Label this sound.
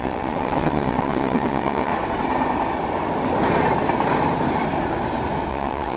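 passing train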